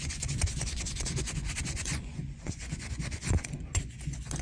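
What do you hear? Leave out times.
Close, rapid scratchy rubbing as a cotton ball is scrubbed over a tarnished metal belt buckle, with a couple of sharper clicks late on.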